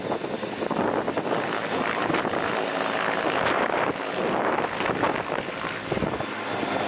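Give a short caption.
Helicopter flying overhead with a bucket slung beneath it.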